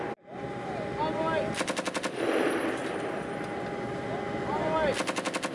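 Vehicle-mounted belt-fed machine gun firing two short bursts of about half a dozen rapid shots each, about three seconds apart.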